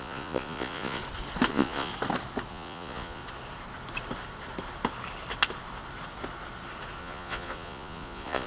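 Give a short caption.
Scattered light scrapes and knocks over a steady low background.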